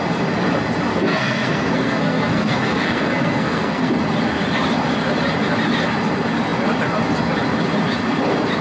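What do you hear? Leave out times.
Train running steadily on the rails, heard from inside.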